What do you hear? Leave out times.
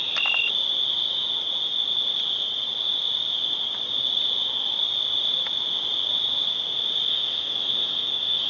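Night chorus of crickets: a continuous, steady, high-pitched trilling.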